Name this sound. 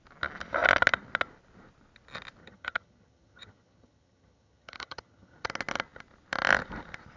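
scraping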